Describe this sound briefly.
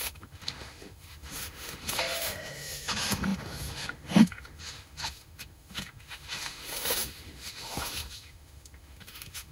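Close, faint handling noise.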